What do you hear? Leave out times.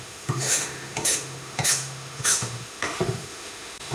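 A metal spatula scraping and clicking against a metal kadai, stirring and breaking up eggs as they scramble in a tomato masala.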